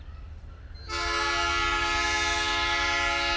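Train horn sounding one long, steady blast of several notes at once, starting about a second in.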